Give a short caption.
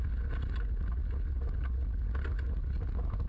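Autocross car's engine running under load at speed on a dirt track, heard inside the cabin as a loud, steady low rumble mixed with road noise, with scattered clicks and knocks.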